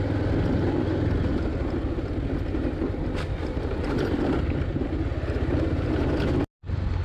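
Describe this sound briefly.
Motorcycle engine running steadily while riding, with road rumble.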